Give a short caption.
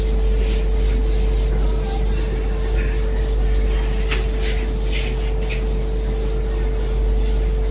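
Handheld whiteboard eraser wiping marker off a whiteboard in a run of repeated soft rubbing strokes, over a steady electrical hum. A single sharp tap opens it.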